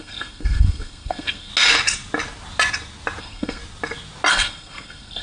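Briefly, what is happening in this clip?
Steel spoon scraping and tapping chilli powder off a steel plate into a steel bowl: a scattered string of light metal clicks and taps.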